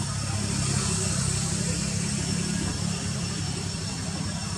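An engine running steadily with a low hum, under a steady high hiss.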